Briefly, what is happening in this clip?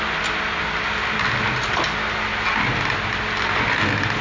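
A steady low hum.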